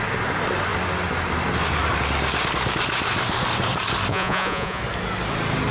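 Tuned Volkswagen Golf 7 R's turbocharged four-cylinder engine and aftermarket exhaust running with a steady low drone. The sound grows louder and rougher, almost crackly, for about two seconds near the middle, then settles again.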